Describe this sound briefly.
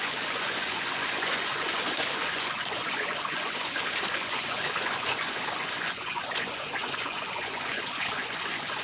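Insects buzzing in a high-pitched drone that drops out and comes back in stretches, over a steady rushing hiss.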